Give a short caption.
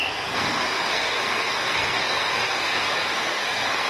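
Handheld electric drill working the aluminium brake plate of a motorbike front wheel hub, polishing the plate. It runs steadily under load with a few short stops, each restart marked by a rising whine as the motor spins back up.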